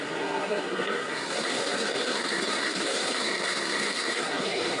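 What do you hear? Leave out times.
SK11 SDP-300V benchtop drill press (300 W motor) running, its drill bit boring into a softwood board with a steady rasping cut.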